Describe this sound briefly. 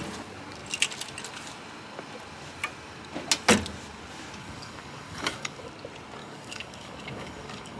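Scattered metal clicks, clinks and knocks as a caravan coupling lock is unlocked with its key and taken off, and the drawbar is handled.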